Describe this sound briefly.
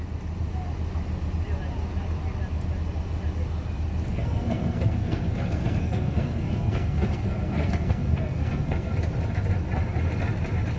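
Steady low engine rumble from idling emergency vehicles, with faint voices in the background and a few short clicks.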